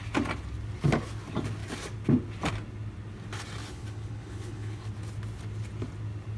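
Light knocks and clicks of a knife and sharpening gear being handled, about half a dozen in the first three seconds, the loudest a little after two seconds in. A steady low hum carries on after them.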